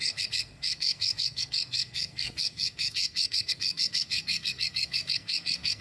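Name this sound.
prinia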